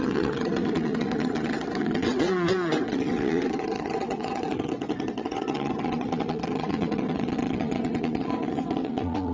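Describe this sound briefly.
Small long-tail boat engine running hard at high revs as the boat speeds across the water.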